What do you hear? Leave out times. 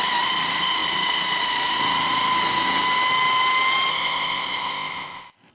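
Electric paddle mixing drill stirring a bucket of plasterboard adhesive.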